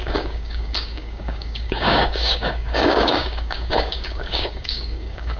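A person slurping up rice noodles from a bowl and chewing, with short wet mouth clicks and two longer slurps about one and a half and two and a half seconds in.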